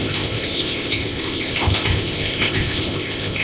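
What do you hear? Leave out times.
Samsung top-load washing machine with water running steadily in its tub during a quick wash cycle, over a constant low hum.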